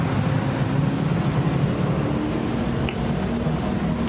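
Steady low rumble of urban traffic noise, with a faint hum.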